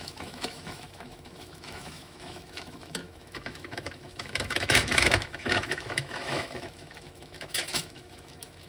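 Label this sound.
boiling caramel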